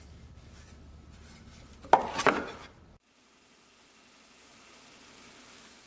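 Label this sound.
belt sander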